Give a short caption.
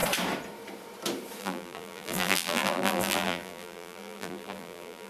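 PLUG 1800 stretcher-bar frame-assembling machine cycling automatically.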